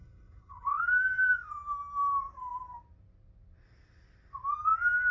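African grey parrot whistling two long notes, each a little over two seconds. Each note rises briefly and then slides slowly down in pitch, with a pause of about a second and a half between them.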